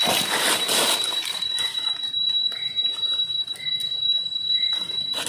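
Rustling and footsteps in dry leaf litter, over a steady high-pitched tone with faint short chirps about once a second.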